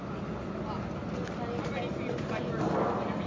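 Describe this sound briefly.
Indistinct voices talking over steady outdoor background noise.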